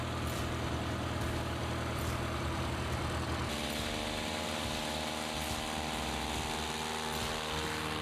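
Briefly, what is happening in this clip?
CubCrafters Carbon Cub's piston engine and propeller running as the plane rolls on a sandbar.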